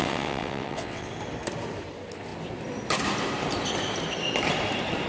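Badminton rackets striking shuttlecocks: about five sharp smacks spaced roughly a second apart, mixed with brief high squeaks of shoes on the court floor.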